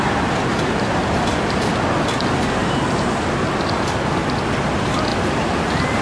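Steady outdoor background noise with indistinct voices and a few faint, short high clicks; no single sound stands out.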